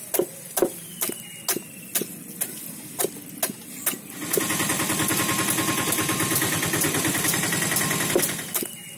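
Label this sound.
knife chopping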